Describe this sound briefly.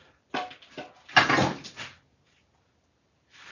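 Irregular knocks and clatter in a small wooden workshop: footsteps on a plank floor, things being handled and a door being shut, with a few indistinct vocal sounds.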